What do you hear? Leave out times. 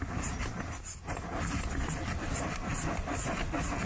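Hands rubbing and pressing crumbly groundbait through a wire-mesh bait riddle: a continuous scratchy rasping of fingers and crumbs against the metal mesh, with small clicks, over a steady low rumble.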